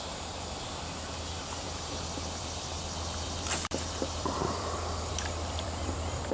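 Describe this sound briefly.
Insects chirring in a steady outdoor background.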